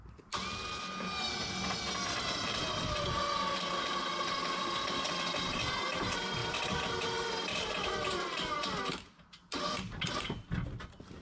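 An electric ATV winch running for about nine seconds, lifting a log into a log arch: a whine that starts suddenly and sags slowly in pitch as it takes up the load, then stops. A few knocks and clinks follow.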